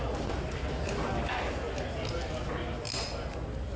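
A bayonet being drawn and fitted onto the muzzle of a Pattern 14 rifle. There are a few faint metal ticks and scrapes, then one sharper click about three seconds in.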